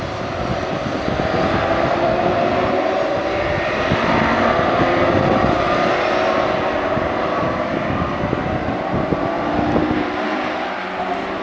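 A pack of Ginetta GT5 race cars accelerating away at a race start, many engines revving hard at once in a dense, shifting drone of overlapping engine notes. The sound eases off about ten seconds in as the field moves away.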